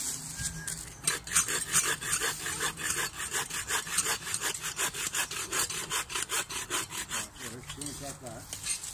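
Folding buck saw cutting through a dry dead branch by hand, in quick, even strokes of about four a second that start about half a second in and die away near the end.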